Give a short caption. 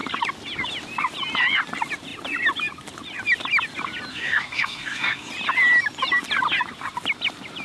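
A flock of meat chickens peeping and clucking, many short high calls overlapping without a break.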